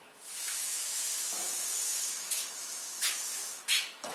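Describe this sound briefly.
A large thin panel being slid and pressed against the upright bed of a big vertical CNC router. It makes long hissing scrapes as it rubs along the bed, with several sharp knocks and bumps as it is shifted into place.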